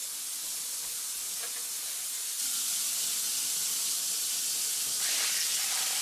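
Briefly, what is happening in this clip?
Water pouring steadily from a hose or tap into a wringer washer's tub full of clothes, filling it with rinse water.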